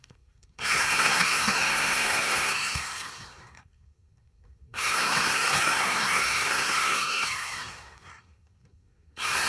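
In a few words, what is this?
chainsaw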